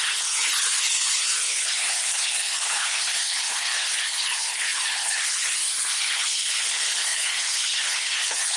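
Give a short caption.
Numatic Henry canister vacuum cleaner running, its suction making a steady loud hiss as the nozzle is worked over the car's interior trim, with rubbing and scraping that come and go.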